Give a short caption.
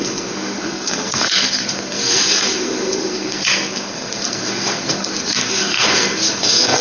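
Sheet of paper being folded and creased by hand: faint, scattered rustles and small crinkling clicks as the corner is folded over and pressed flat.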